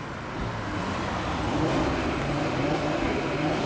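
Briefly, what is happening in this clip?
Audi RS3 Sportback 8V's 2.5-litre turbocharged five-cylinder, through an Audi Sport exhaust, revved again and again, its pitch rising and falling with each blip, with a few sharp exhaust pops.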